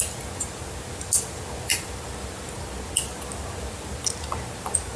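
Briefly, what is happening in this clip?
Irregular sharp clicks, a dozen or so, from small plastic and metal LG V20 phone parts being handled and pressed into place during reassembly.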